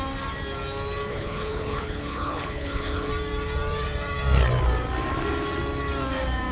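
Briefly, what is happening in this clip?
Radio-controlled model helicopter with a smoking nitro engine, flying aerobatics. Its engine and rotor whine rises and falls in pitch all the time as it manoeuvres.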